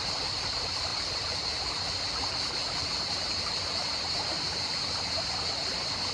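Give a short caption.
Steady rush of flowing stream water, with a steady high-pitched whine over it.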